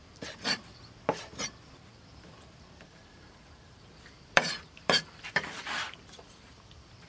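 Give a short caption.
Cleaver chopping pig intestine on a thick wooden chopping board: irregular sharp knocks, some in quick pairs.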